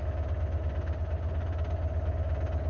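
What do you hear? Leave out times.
Old tractor-based forklift's engine running steadily at a low rumble.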